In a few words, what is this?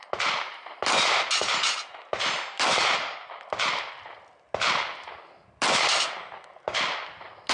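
gunshot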